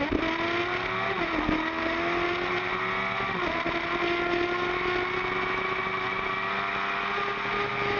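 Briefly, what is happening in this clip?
Kawasaki ZX-10R inline-four racing engine at high revs on track, heard from a camera on the bike: the engine note climbs and falls as the rider works through the gears.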